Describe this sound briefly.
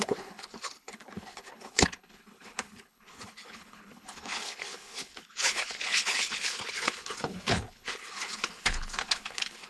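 Plastic and paper food packets crinkling and rustling as they are handled and torn open, with scattered sharp clicks and a couple of low knocks.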